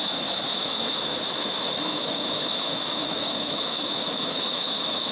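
Optimus Vega remote-canister stove burning under a kettle in turbo mode, its gas canister inverted so liquid fuel feeds the burner: a loud, steady rush of flame that does not change.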